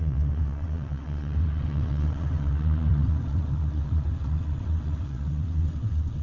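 Steady low rumble of a Maruti Suzuki Swift Dzire VDi diesel car's engine and tyres, heard from inside the cabin while driving slowly along a road.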